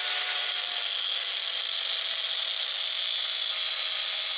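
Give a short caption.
Angle grinder with a thin cutoff disc cutting a metal rod clamped in a vise.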